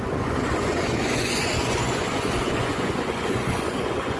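Steady road and wind noise of a moving vehicle.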